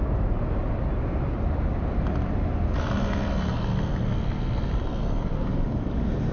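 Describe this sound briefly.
A steady, low machine hum with no pauses.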